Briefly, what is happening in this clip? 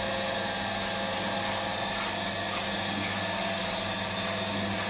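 Electric bakery dough mixer running steadily, its motor whining with a faint regular pulse as the hook kneads a large batch of stiff bread dough in the steel bowl.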